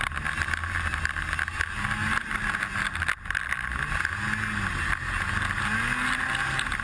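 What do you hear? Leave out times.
Snowmobile engine running under load, its pitch repeatedly rising and falling as the throttle is worked, with a steady rattle of unknown cause over it.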